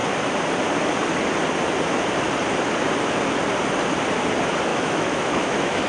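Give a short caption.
Steady rush of a mountain river's rapids and small cascades of spring water tumbling over rocks.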